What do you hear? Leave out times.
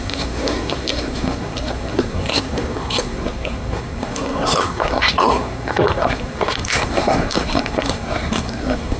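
Chewing and biting a chocolate scone with chocolate chips, nuts and raisins: a run of short, crisp crunches and small clicks.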